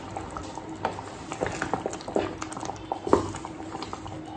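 Thick egg curry bubbling in a pot, with scattered soft pops and a few sharper clicks.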